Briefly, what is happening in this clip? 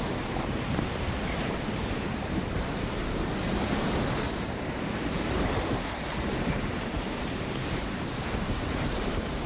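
Whitewater rapids rushing and splashing around a kayak at water level, a loud steady churn of water.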